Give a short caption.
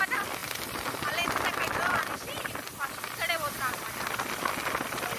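People talking on a moving motorcycle, their voices coming in short stretches over steady wind rush on the microphone.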